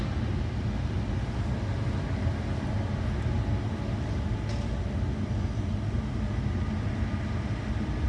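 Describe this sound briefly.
Caterpillar 552 tracked forestry machine working, its diesel engine running steadily as the boom and tracks move.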